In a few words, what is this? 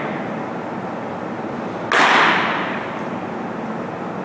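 baseball impact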